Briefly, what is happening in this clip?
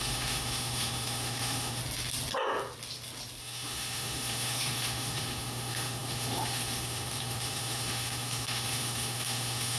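Meat skewers sizzling steadily on a hot grill pan.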